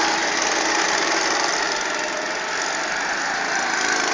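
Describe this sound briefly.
Several go-kart engines running on a track, revving up and easing off as the karts pull away and lap, their pitch rising and falling again and again as they come and go.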